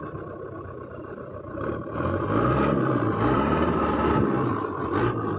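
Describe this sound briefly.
Off-road 4x4 engine revving up and down under load.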